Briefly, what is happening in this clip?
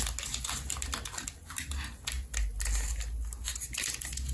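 Foil wrapper of a Pokémon booster pack crinkling and crackling in the hands, with irregular crackles as it is worked at and torn at the top; the pack is stubborn and slow to open.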